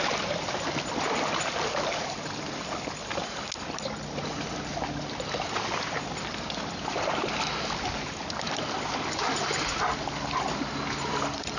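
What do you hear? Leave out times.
Lake water lapping and splashing.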